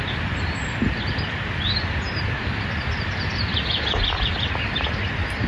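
Outdoor garden ambience: songbirds chirping faintly, with a quick trill of repeated high notes about four seconds in, over a steady low background noise.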